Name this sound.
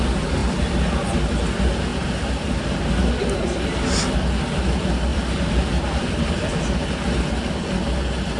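gas flame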